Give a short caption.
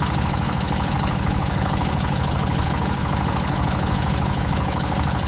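Engine of an open wooden river boat running steadily under way.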